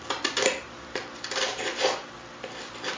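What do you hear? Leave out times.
Single-edge razor blade scraping and trimming excess fiberglass cloth and resin off the edge of a glassed wood-sheeted panel, in short, irregular scraping strokes with small clicks.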